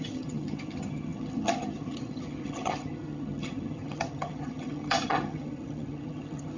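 Kitchen knife and fish knocking on a plastic cutting board while stinging catfish is cleaned: a few scattered sharp knocks, the loudest two in quick succession about five seconds in, over a steady low hum.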